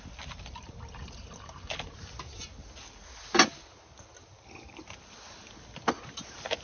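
Small metal kettle being poured into a mug, a faint trickle of water. About three seconds in comes one sharp clink, the loudest sound, followed by a couple of lighter knocks near the end.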